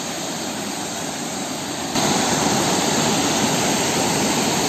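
Mountain stream rushing white over boulders in a steady roar of water, louder from about two seconds in.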